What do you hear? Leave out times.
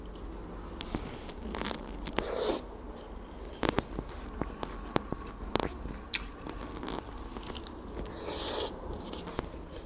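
Close-miked chewing and wet mouth sounds of a person eating grilled fish and rice by hand, with many scattered small clicks and a few brief louder noisy bursts.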